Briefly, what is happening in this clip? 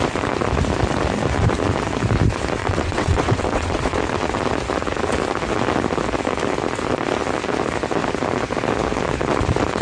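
Light rain falling steadily, a dense, even patter of countless drops striking surfaces.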